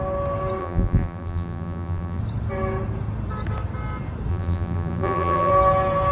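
Approaching Metrolink commuter train's horn sounding for the grade crossing: a long blast that stops about half a second in, two short toots around two and a half and three and a half seconds in, then another long blast beginning near the end. A dull thump about a second in.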